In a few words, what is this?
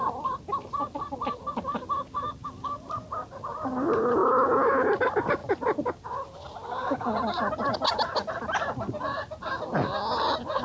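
chicken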